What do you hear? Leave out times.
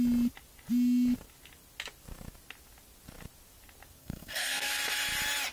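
Cordless drill-driver backing screws out of a washer drain pump's metal bracket.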